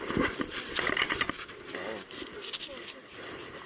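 Fishing reel being cranked while a steelhead is being played, close to the microphone. A quick run of clicks and knocks comes through the first second and a half, loudest a little after one second, followed by softer reel and handling noise.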